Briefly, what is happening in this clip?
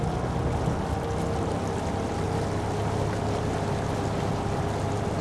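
A boat motor running steadily at low speed. It makes a constant low hum with a steady higher tone above it, over water and wind noise.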